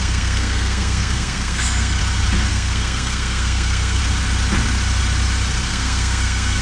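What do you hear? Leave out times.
Diesel engine of a Caterpillar boom lifting machine running steadily at a low rumble while it holds a prefab cabin module in place.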